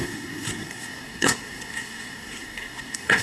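Two sharp plastic clicks, nearly two seconds apart, as the cap of a plastic glue stick is pulled off and handled; the first is the louder, with a soft knock before it.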